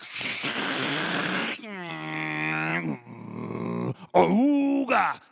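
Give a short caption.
A man imitating a dial-up modem connecting with his voice. It goes from a hiss of static to a held tone that falls and levels off.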